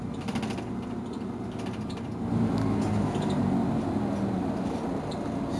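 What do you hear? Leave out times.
Mercedes-Benz Citaro G articulated bus's diesel engine idling steadily at a stop.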